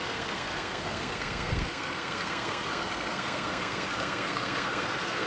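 Iveco Magirus fire engine's diesel engine running steadily, with a brief thump about one and a half seconds in.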